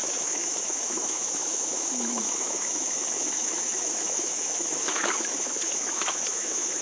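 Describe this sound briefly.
Shallow stream trickling over rocks.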